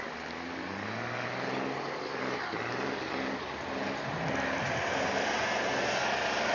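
Trial truck's diesel engine revving hard under load as it climbs a loose slope, its pitch rising and stepping up and down, getting louder toward the end.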